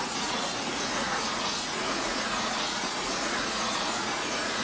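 Two oxy-fuel torch flames hissing steadily as they heat an aluminium Shovelhead cylinder head before a valve seat is fitted.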